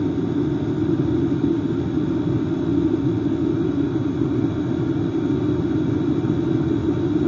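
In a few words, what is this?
machine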